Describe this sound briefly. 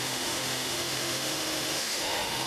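Chainsaw running under load in a large log.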